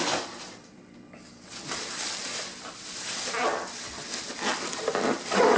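Plastic bubble-wrap packaging crinkling and rustling as a wrapped parcel is handled and pulled at, louder near the end.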